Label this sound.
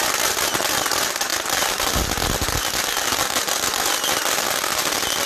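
firecracker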